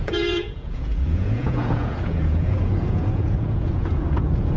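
A short horn toot, then a car engine revving up as the car accelerates hard, heard from inside the cabin. The engine is a freshly swapped-in Japanese engine.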